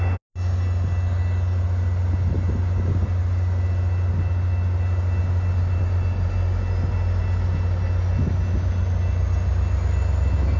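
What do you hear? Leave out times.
Metra MP36PH-3S diesel locomotive running with a deep steady rumble as its push-pull commuter train pulls out, a whine climbing steadily in pitch as it gets under way.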